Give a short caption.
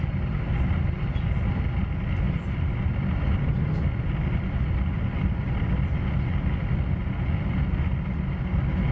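Pesa Dart ED161 electric multiple unit heard from inside the carriage while running at speed.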